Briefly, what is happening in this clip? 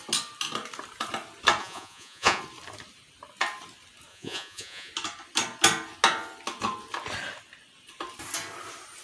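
A screwdriver tightening the screws that fix the blades to a ceiling fan's motor housing: irregular metallic clicks, small knocks and scrapes of metal on metal.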